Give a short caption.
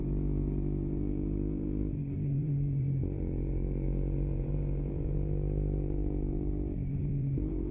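Suzuki GSX-R125's single-cylinder engine through an aftermarket muffler, heard from on board while riding. The engine pitch rises and drops repeatedly as the bike is shifted and throttled.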